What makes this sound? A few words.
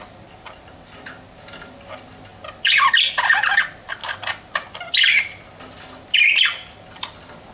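budgie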